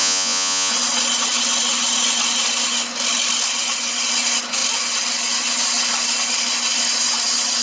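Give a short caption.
A 4x6 metal-cutting band saw, stood upright as a vertical saw, runs with a steady motor hum under the blade noise while a workpiece is fed into the blade.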